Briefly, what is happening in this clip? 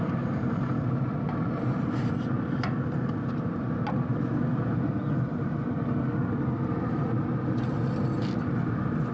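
A steady machine hum with a low, even pitch, with a few sharp metal clinks and scrapes as the pizzas are set onto the pellet grill.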